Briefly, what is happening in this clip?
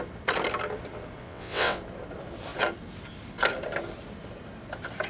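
A cat batting the balls round the tracks of a three-tier plastic ball-track cat toy: irregular bursts of rattling plastic clicks.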